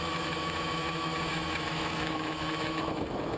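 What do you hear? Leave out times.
Quadcopter's electric motors and propellers heard from its onboard camera: a loud, steady whine of several tones whose pitch wavers slightly as the throttle changes.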